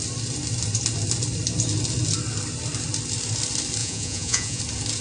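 Marinated meat skewers, freshly brushed with oil, sizzling steadily in a hot ridged grill pan, with scattered faint crackles and one sharper tick about four and a half seconds in.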